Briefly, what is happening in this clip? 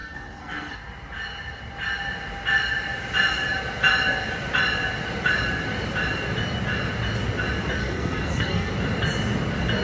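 Birds chirping over a low, distant train rumble.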